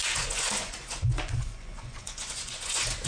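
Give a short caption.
Stiff hockey trading cards being flipped and slid against one another by hand: a run of short, irregular papery swishes and rustles, with some crinkling.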